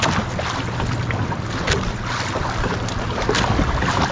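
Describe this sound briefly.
Wind buffeting the microphone over choppy sea water splashing and slapping around a small wooden outrigger boat, with a steady low hum beneath and frequent short splashes.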